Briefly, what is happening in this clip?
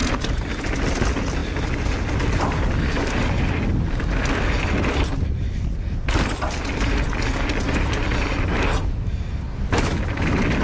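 Mountain bike ridden fast down a dirt jump line, with steady wind rush buffeting the microphone over the rattle of tyres on dirt.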